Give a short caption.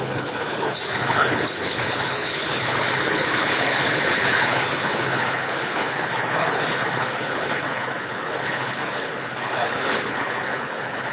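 Belt-driven maize sheller (rated 1,000 kg per hour) running steadily with corn passing through, a dense mechanical rattle.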